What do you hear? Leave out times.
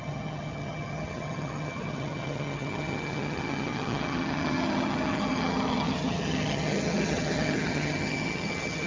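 DS3 electric multiple unit departing and running past, its traction motors whining over a steady rumble.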